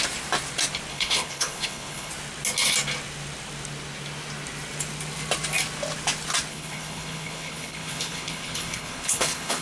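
Scattered sharp clicks and light knocks as the steel magnetic chuck and its hold-down clamps are handled and nudged into position on the surface grinder table, the loudest cluster about two and a half seconds in. A faint steady low hum runs underneath.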